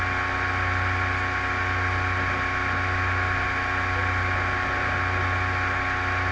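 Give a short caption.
Steady electrical hum with hiss: several held tones over a band of noise, and a low hum that pulses slowly and evenly.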